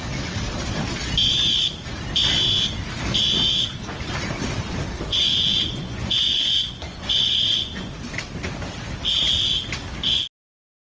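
Fire alarm beeping in the three-beep temporal evacuation pattern: half-second high tones a second apart in groups of three, with a pause between groups. It cuts off abruptly near the end.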